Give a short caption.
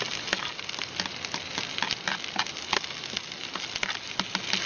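Food sizzling in a pan on a portable gas stove: a steady hiss.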